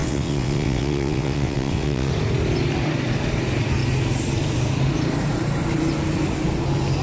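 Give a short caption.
A motor running with a steady low drone.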